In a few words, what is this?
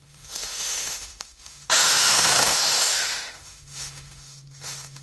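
chainsaw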